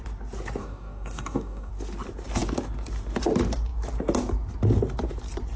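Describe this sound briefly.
Hands handling a shrink-wrapped cardboard iPad box: the plastic wrap crinkles and rustles, with scattered taps and knocks as the box is turned over and set against the table.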